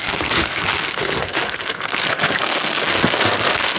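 Clear plastic bags crinkling and rustling as hands rummage through them in a cardboard box, a continuous crackle that grows louder about halfway through.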